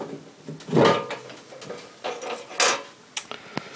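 The cover over a 40-watt laser cutter's tube compartment being handled and opened: two scraping knocks, then two short sharp clicks near the end.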